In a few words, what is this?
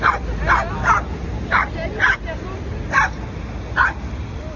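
dog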